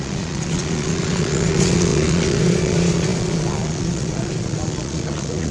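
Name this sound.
motor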